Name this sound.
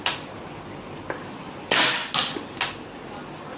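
airsoft rifle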